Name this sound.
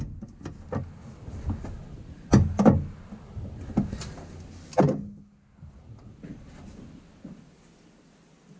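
hand tools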